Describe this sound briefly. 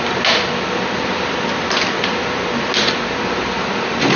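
Hand tools clinking on metal as a wrench works the bolts of a motorcycle's rear brake line stay: three separate sharp clinks.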